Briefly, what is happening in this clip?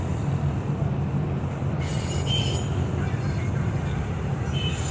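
Passenger train rolling slowly through a station yard: a steady low rumble of coaches on the rails.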